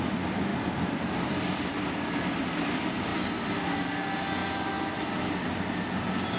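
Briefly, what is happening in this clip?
Repowered Caterpillar 5130 hydraulic excavator's diesel engine running steadily under load as it digs and swings.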